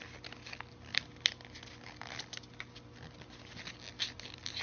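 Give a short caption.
A sheet of paper being folded and pressed flat by hand: faint, irregular crinkles and crackles as the creases are made.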